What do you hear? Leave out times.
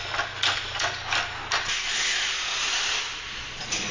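Hydraulic engine crane being worked with its handle as a transmission hanging from it in chains is lined up with an engine.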